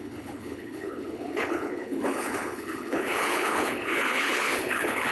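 Freight train covered hopper cars rolling past close by: steel wheels grinding and rubbing on the rails with a few knocks, getting louder in the second half.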